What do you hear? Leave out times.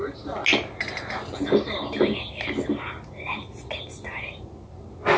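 A woman whispering close to the microphone in short, broken phrases.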